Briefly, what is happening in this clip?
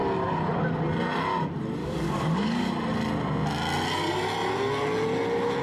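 Several drift cars sliding together in a tandem drift: their engines rev hard, each rising and falling in pitch on and off the throttle and overlapping one another, over the hiss and squeal of spinning tires.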